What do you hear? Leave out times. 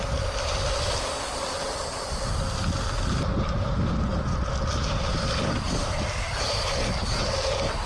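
Wind buffeting the camera microphone, together with the rolling noise of a BMX bike's tyres on the track during a fast run. The sound is steady and loud.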